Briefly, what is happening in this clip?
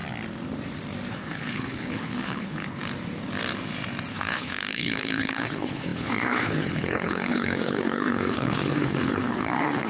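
Motocross bike engines revving hard on a dirt track, pitch repeatedly climbing and dropping as the bikes accelerate, shift and back off through the corners and jumps, with several bikes passing at once.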